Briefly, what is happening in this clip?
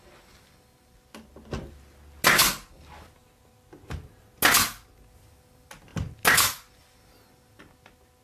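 Pneumatic brad nailer driving 1¼-inch brads through door casing into the jamb.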